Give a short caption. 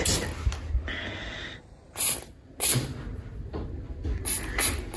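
Aerosol can of spray snow hissing in many short spurts.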